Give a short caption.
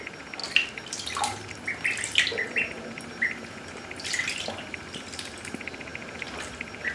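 Indian Runner ducklings paddling and dabbling in shallow bathwater: scattered small splashes and drips, with a few soft peeps.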